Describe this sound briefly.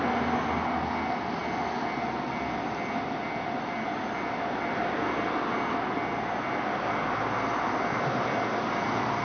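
JR Central KiHa 11 series diesel railcars passing over a level crossing.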